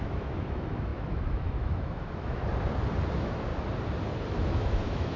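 Ocean surf washing steadily onto the beach, with a low rumble of wind on the microphone.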